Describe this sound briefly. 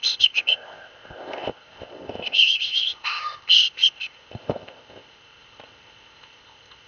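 Birds calling in a yard.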